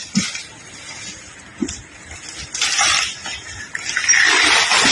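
Elephant at its fodder of palm leaves, giving three bursts of rustling, crunching noise; the last is the loudest and longest, about four seconds in.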